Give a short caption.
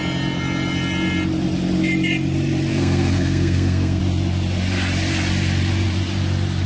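Street traffic on a wet, slushy road: a motor vehicle engine running close by, with a steady low hum.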